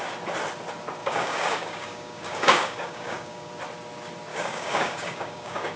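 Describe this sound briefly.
Irregular soft creaks, rubs and scuffs from a trials motorcycle as the rider holds it balanced at a standstill: suspension, tyres on concrete and boots shifting on the pegs.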